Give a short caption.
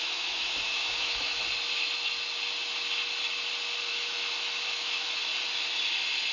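Belt grinder running with a steel knife blade pressed against its worn abrasive belt, grinding the edge bevel.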